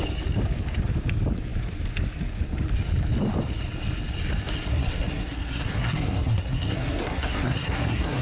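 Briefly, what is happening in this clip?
Mountain bike rolling downhill on a dirt trail at about 20–25 km/h: wind buffeting the microphone, with tyre rumble and rattles from the bike as it goes over bumps.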